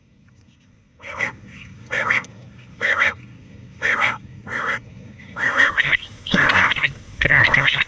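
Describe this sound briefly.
Common quail calling.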